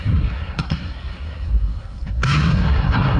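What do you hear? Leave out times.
Scattered black-powder gunshots from reenactors firing blanks: several sharp reports.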